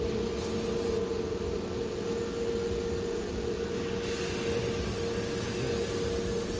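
Steady drone of aircraft machinery on an airport apron: a constant mid-pitched hum, a weaker lower hum beneath it, and an even rushing noise, unchanging throughout.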